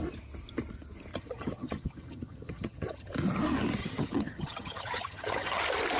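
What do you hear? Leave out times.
Short scattered knocks and rustles from handling a fabric fishing bag with a fish inside.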